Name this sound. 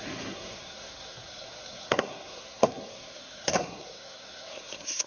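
knocks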